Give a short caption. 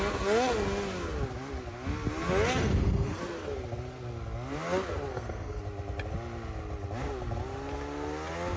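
Snowmobile engine revving up and down as the throttle is worked.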